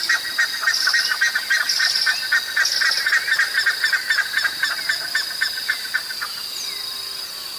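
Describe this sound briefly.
Outdoor ambience with a steady high-pitched insect drone throughout.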